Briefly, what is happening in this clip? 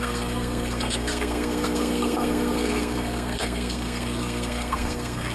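Aquarium filter running: a steady pump hum with water pouring and trickling.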